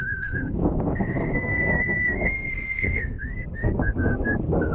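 A person whistling a tune in a pure, clear tone: a quick warbling trill, then a long high note held for about two seconds, then a run of short notes. A low rumbling noise runs underneath.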